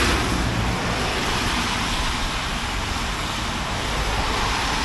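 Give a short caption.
Road traffic on wet pavement: several cars pass one after another, each a swelling and fading hiss of tyres on a wet road, over a steady background hiss.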